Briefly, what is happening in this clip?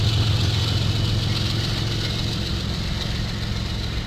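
Diesel freight locomotives running with a steady low engine drone that fades gradually.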